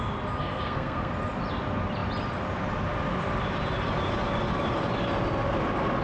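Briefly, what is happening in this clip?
Steady hum of highway traffic.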